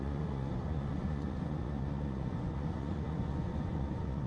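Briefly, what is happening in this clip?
Cabin noise inside an Airbus A320 in flight: a steady rush of airflow and low engine hum.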